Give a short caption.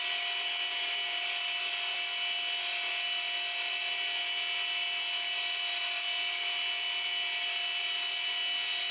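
Stone profiling machine's cutting head grinding a dark stone ball: a steady grinding hiss with a constant high whine from the machine.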